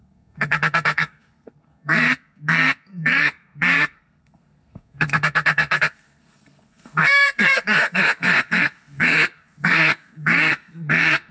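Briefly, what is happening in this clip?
Duck call blown at close range: short bursts of rapid feed chatter alternating with loud quacks.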